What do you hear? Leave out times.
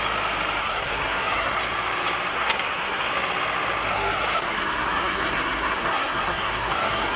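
Small crawler bulldozer's diesel engine running steadily as it pushes dirt.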